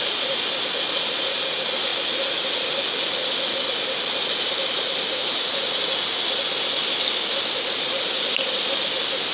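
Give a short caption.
Steady underwater hiss picked up by a GoPro sealed in its waterproof housing on the bottom.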